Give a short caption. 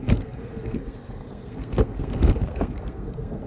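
Electric bike ridden over rough off-road ground.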